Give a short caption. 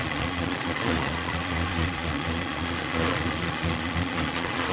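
Battery-powered Milwaukee M12 drain snake running, its bulb-head cable spinning down a clogged bathtub drain.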